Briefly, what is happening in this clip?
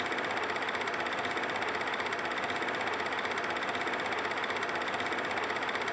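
Simulated 8mm film projector sound: a steady, fast mechanical clatter and whir that runs on without change.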